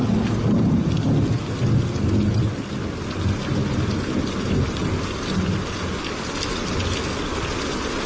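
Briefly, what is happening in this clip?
Rolling thunder over steady rain.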